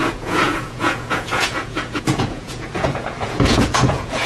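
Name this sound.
cat litter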